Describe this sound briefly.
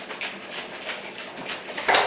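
Metal cocktail shaker being shaken by hand, its contents sloshing and rattling in repeated strokes.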